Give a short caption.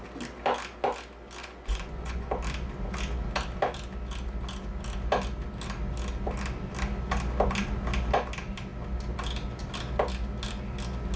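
Torque-wrench ratchet clicking in quick runs as the cylinder head bolts of a 1988 Evinrude 55 hp commercial outboard are tightened down on a new head gasket.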